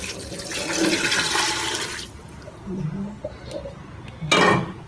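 Broth poured from a pan into an aluminium pressure cooker over pieces of chicken, a splashing pour lasting about two seconds. Near the end come two loud metal knocks as the aluminium pot is handled.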